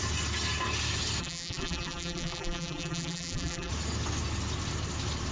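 Steady kitchen noise: a rushing hiss over a low hum, with one sharp click about a second in and a couple of faint ticks later.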